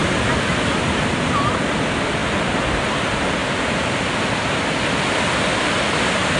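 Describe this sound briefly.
Ocean surf breaking and washing up the shore, a steady unbroken rush of noise.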